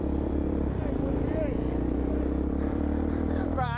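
Suzuki DR-Z400SM supermoto's single-cylinder four-stroke engine running steadily under way, heard from on the bike, with a small change in the engine note about a second in.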